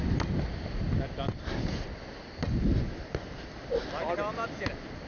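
A beach volleyball being struck by players' hands and forearms during a rally: a series of about five sharp smacks, roughly a second apart. A short call from a player comes partway through.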